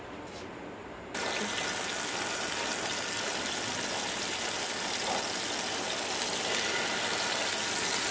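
Marinated chicken pieces sizzling on a hot ridged grill pan. The sizzle starts suddenly about a second in, as the chicken goes onto the pan, and then runs on steadily.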